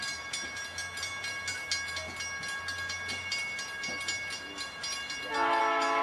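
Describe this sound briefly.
A Canadian Pacific EMD F-unit diesel locomotive's multi-chime air horn sounds three long blasts as the train approaches.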